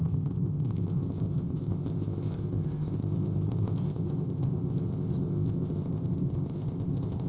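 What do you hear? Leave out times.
Renault Zoe electric car driving, heard from inside the cabin: a steady low road and tyre rumble with no engine note.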